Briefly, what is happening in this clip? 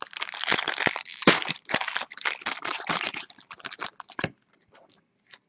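Foil trading-card pack wrappers being torn open and crinkled, one pack after another.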